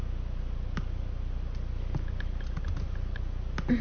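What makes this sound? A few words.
clicks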